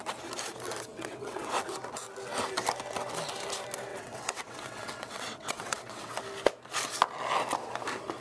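A cardboard model-aircraft box being worked open by hand: the flaps rubbed and bent back and the clear plastic inner tray scraped and slid out, a steady rustling and scraping with many small clicks and knocks, the sharpest about six and a half seconds in.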